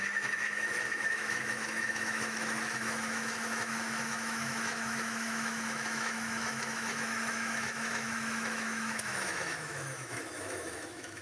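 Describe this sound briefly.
Electric blender grinding green chillies, ginger and garlic into a paste.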